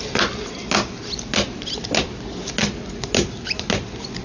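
Stack of plastic-sleeved trading cards being flipped through one at a time, about eight light clicks, roughly one every half second or so, as each card is moved.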